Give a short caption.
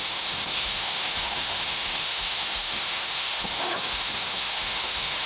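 Haitian épis seasoning sizzling in a hot nonstick frying pan as a steady hiss, with a few scrapes of a wooden spoon stirring it. The sizzle starts and cuts off abruptly.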